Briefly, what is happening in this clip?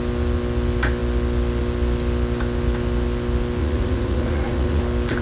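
Steady electrical hum in the recording.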